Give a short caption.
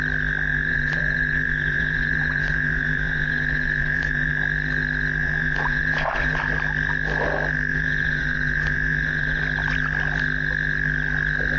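Frog chorus: a dense, unbroken high-pitched trill.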